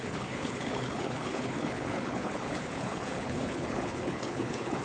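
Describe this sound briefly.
Several OO gauge model trains running on a layout together: a steady rattle of small wheels on track, with frequent small clicks over the rail joints.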